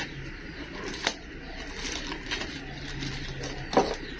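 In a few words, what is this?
paper wrapping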